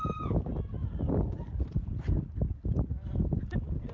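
Wind buffeting the microphone, with irregular low knocks from footsteps and handling as the camera is carried across a catamaran deck. A short, high, steady call sounds right at the start.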